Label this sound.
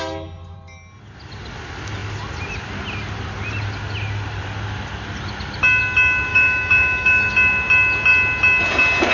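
train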